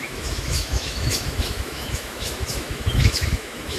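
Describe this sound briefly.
Outdoor nature recording.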